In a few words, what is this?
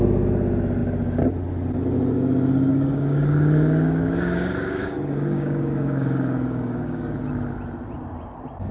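car exhaust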